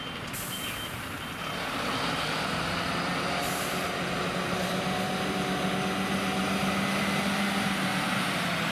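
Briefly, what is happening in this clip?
A Mercedes-Benz fire engine's diesel engine running steadily at a standstill.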